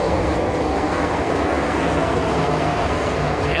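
Steady, even drone of a pack of NASCAR Cup stock cars running together, heard as track sound under the broadcast.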